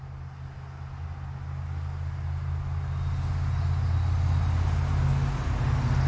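A motor vehicle's engine rumble and road noise, growing steadily louder as it approaches.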